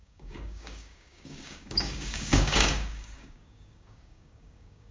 Me opening and closing wooden blinds. Recorded with an iPhone mic.
open, blinds, close